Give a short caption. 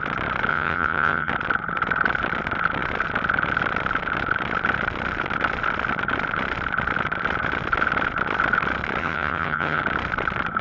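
E-bike riding steadily: continuous rolling and wind noise, with a constant high whine.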